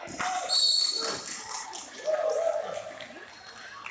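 Game sounds in a large, echoing gym during a youth basketball game: spectators talking and shouting, a ball bouncing on the hardwood court, and a loud, high, sharp squeak about a second in.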